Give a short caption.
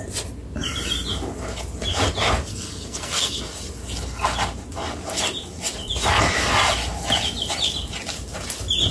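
Spatula stirring pancake batter in a plastic bowl: faint scraping and squishing with occasional knocks against the bowl. Short, high chirp-like squeaks come and go in small clusters.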